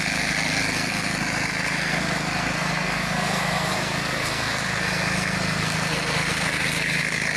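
Small gas engine of a walk-behind string trimmer running steadily as the machine is pushed along, its level dipping slightly about halfway through.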